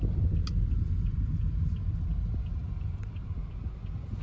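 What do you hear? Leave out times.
Low rumble of a car on the move, heard from inside the cabin.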